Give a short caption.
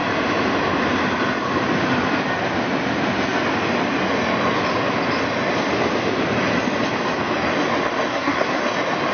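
Intermodal freight train cars rolling steadily past at a grade crossing: wheels on rail, with a thin wheel squeal.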